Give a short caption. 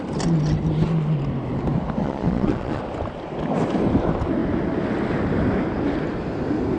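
Small surf washing in around the feet at the water's edge, with wind buffeting the microphone.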